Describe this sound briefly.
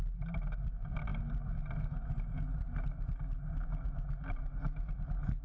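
Steady low rumble of wind and road vibration on a bicycle-mounted GoPro action camera as the bike rolls along, with scattered small knocks from bumps in the surface.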